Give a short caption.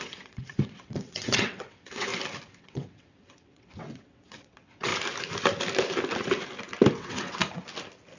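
Intermittent crinkling of a paper tea-box liner and plastic packaging as loose black tea leaves are poured into a plastic canister, with knocks of plastic containers being set down on a table.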